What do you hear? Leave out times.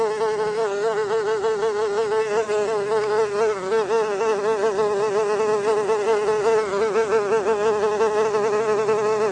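Housefly buzzing in flight: a steady drone whose pitch wavers constantly.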